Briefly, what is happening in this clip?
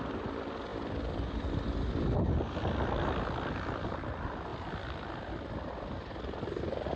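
Car driving along a road: steady engine and road noise rumbling.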